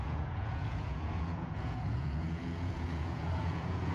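Many demolition derby cars' engines running and revving together as the heat gets under way, a dense, steady low rumble.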